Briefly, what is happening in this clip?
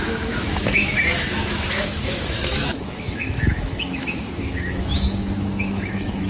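Outdoor ambience of birds chirping.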